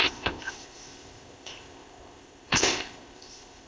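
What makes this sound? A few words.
air rifle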